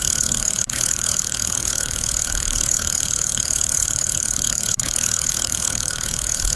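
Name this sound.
fidget spinner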